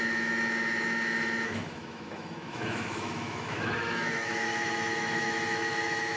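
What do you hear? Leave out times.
Machine pile-driving rig running steadily: its motor and hydraulics give a constant drone with a high whine.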